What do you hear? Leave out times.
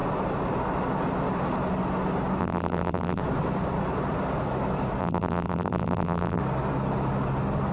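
Steady engine and road noise of a vehicle cruising at highway speed, heard from inside the cabin.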